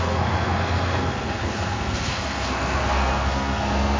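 Freight cars rolling on the rails as the end of the train pulls away: a steady noise with a low rumble underneath.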